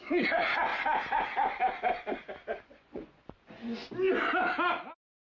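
A woman laughing hard, a rhythmic cackle of short bursts for about three seconds, then a couple of faint clicks and a second short outburst before the sound cuts off suddenly about four and a half seconds in.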